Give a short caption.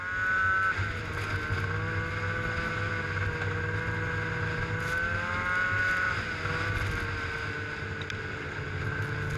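Snowmobile engine running steadily under way, its pitch rising and falling several times as the throttle is eased and opened again.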